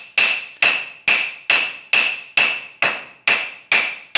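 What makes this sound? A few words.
hammering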